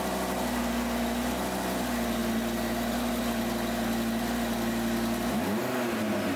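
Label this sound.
car exhaust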